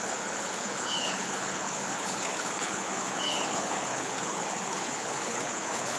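Steady outdoor background hiss with a constant high-pitched whine, and a short falling chirp three times, about every two and a half seconds.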